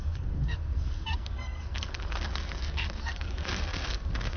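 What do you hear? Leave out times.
A hungry stray cat meowing again and again.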